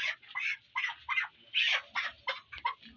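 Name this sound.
chicken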